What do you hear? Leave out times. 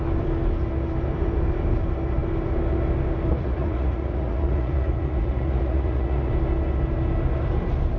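Volvo B7TL double-decker bus on the move, heard from the upper deck: the six-cylinder diesel running steadily under road rumble, with several steady whining tones from the driveline.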